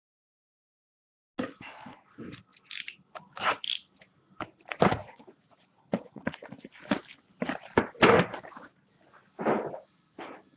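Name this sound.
plastic wrap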